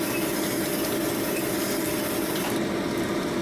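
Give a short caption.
Sunnen cylinder-honing machine running, its stones spinning inside a Harley-Davidson Knucklehead cylinder that is stroked back and forth over the mandrel by hand, with the honing-oil pump and flowing oil making a steady wet hum.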